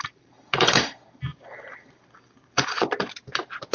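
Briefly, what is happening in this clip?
Sharp clicks and knocks of a hard plastic card holder and cards being handled and set down on a table.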